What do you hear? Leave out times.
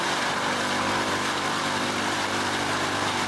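Loud machinery engines running steadily.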